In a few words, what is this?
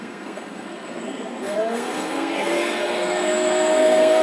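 electric motor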